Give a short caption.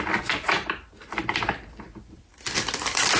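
A deck of cards being shuffled by hand, the cards slapping and flicking against one another. It comes in several short bursts.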